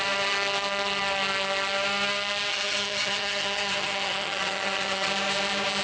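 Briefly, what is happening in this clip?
Tarot X8 octocopter's eight motors driving DJI 1552 propellers in flight: a dense, many-toned propeller buzz whose pitches drift and beat against each other as the motors change speed.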